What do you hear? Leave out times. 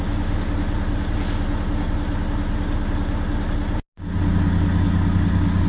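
Volvo FMX 460's 13-litre inline-six diesel idling steadily, heard inside the truck's cab as a low hum.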